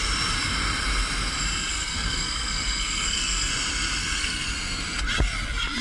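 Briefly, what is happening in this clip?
Zipline trolley pulleys running along the steel cable with a steady whir, mixed with heavy wind rush on the camera microphone during the ride.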